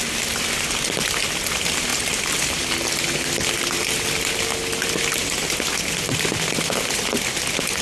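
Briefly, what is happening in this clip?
Steady rain hissing, with irregular sharp drops striking a surface close by.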